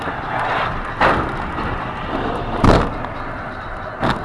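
A vehicle driving on a snowy road, heard from inside behind the windshield: steady road and engine noise, with three sharp thuds about a second and a half apart, the middle one the loudest.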